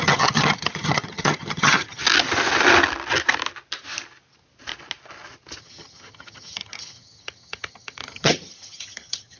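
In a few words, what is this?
balloon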